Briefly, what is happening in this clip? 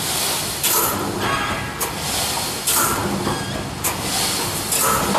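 Wire mesh welding machine running through its cycle.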